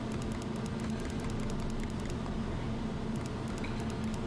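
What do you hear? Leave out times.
A laundry machine running: a steady mechanical hum with a low droning tone, and faint irregular high ticks over it.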